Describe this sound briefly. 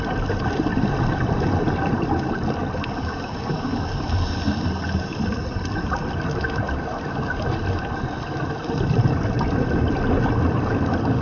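Underwater noise picked up by a dive camera in its housing: a continuous water rush that swells and eases, with the bubbling of a scuba diver's exhaled breath.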